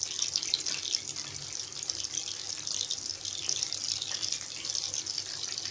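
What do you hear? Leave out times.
Coated chicken drumsticks deep-frying in hot oil.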